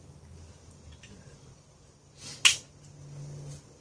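A single sharp click about two and a half seconds in, over quiet room tone.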